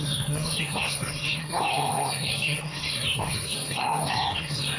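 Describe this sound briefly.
Background chickens.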